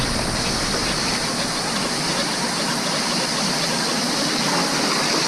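Steady rushing of water from a pond fountain, then near the end a sharp splash as a fish strikes a hollow-body frog lure on the surface.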